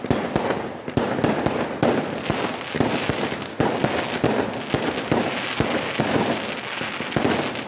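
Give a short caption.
Fireworks display: aerial shells bursting one after another in quick succession, with crackling.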